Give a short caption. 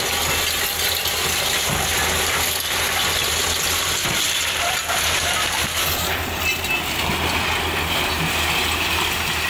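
Caterpillar 323D2L and 320CL hydraulic excavators running while their buckets pull a damaged building apart, with concrete and rubble crashing and clattering down throughout.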